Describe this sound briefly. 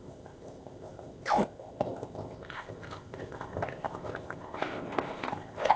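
Dogs crunching and chewing pieces of raw vegetable.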